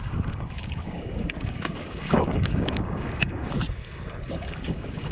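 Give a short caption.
Wind buffeting the microphone of a camera mounted on a fishing kayak at sea, a steady low rumble, with water against the hull and scattered clicks and knocks from fishing rods and gear being handled.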